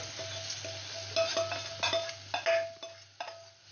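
A metal spoon stirring and knocking against a pan as besan-and-water batter is worked into a hot oil tempering; each irregular stroke leaves the pan ringing briefly, over a sizzle. The sharpest knocks come in the second half.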